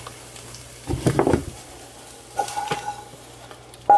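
Kitchen handling sounds as a nonstick frying pan and spatula are moved off the stove: a short shuffle of handling about a second in, then a sharp ringing clink of metal near the end. A low steady hum runs underneath.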